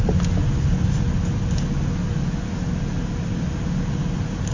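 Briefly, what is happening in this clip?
Steady low mechanical rumble and hum, like a motor or engine running, with a few faint small ticks.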